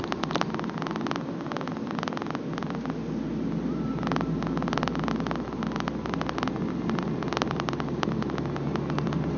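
Road and wind noise of an open-top car driving with its roof down: a steady low rumble with frequent crackling clicks.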